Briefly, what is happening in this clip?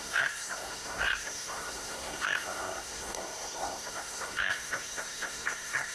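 Toco toucan calling.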